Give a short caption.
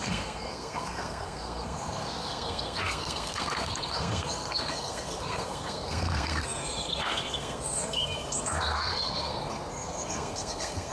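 Two dogs play-wrestling on grass.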